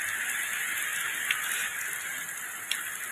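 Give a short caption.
Heavy rain pouring down onto ground and vegetation.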